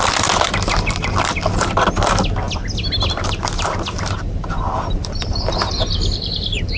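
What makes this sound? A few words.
plastic container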